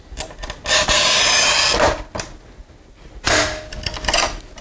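A manual tile cutter's scoring wheel is pushed once across a glazed tile: a rasping scrape lasting about a second. About two and a half seconds later comes a sharp crack with a brief ring as the tile snaps along the score line, then a few lighter knocks from the cutter and the tile pieces.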